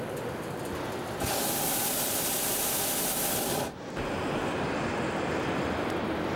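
Hot air balloon's propane burner firing in one loud, hissing blast of about two and a half seconds, starting and stopping abruptly, over a steady background rush.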